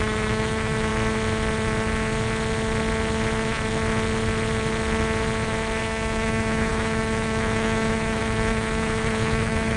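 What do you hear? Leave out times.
Propeller aircraft's engine and propeller drone, heard from an onboard camera, holding one steady pitch with a rush of air underneath.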